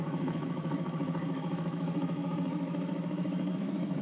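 A steady, loud buzzing drone held at one pitch, with a low hum and many overtones above it, unchanging throughout.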